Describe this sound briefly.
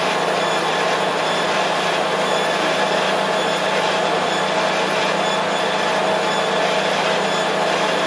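Steady mechanical hum and fan-like noise from a 3D crystal laser engraving machine running while it engraves, with a few constant tones and no change in level.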